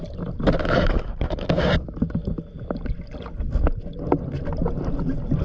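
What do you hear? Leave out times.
Water heard through an underwater camera: a low churning rumble of water against the housing.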